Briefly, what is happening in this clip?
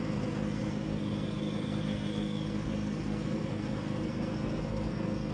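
Atlas lathe running at a steady speed while a twist drill in the tailstock is fed into a spinning block of UHMW polyethylene, drilling a hole just over an inch deep.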